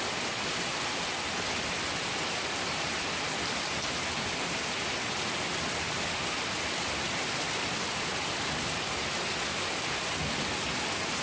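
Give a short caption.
Steady, heavy rain pouring down, an even wash of sound.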